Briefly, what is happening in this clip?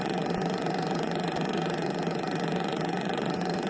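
Steady low hum with hiss and no distinct events. It does not change when the picture cuts between scenes, so it is background noise laid under silent film rather than the trains on screen.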